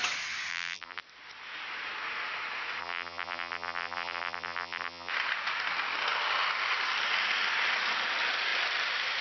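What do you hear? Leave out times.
HO scale model train running on plastic roadbed track: a steady whir of wheels and motor, with two brief dropouts.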